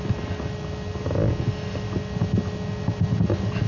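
Steady low background hum with a few scattered soft knocks and clicks.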